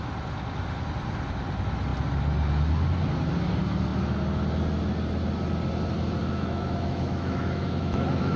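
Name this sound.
fire engine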